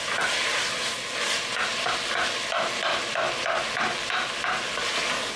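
Wooden spoon stirring diced onion, celery, carrot and mashed cauliflower frying in butter in an enameled cast-iron Dutch oven: a steady sizzle with the spoon knocking and scraping against the pot about three times a second.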